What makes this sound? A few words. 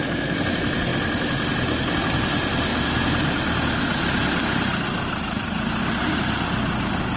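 car engine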